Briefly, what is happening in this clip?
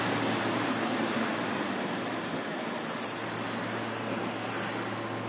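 Yokohama Blue Line subway train running into an underground station platform and braking to a stop, with a steady electric hum and high wheel and brake hiss.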